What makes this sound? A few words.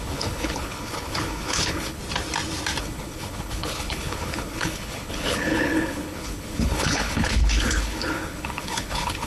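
toy handling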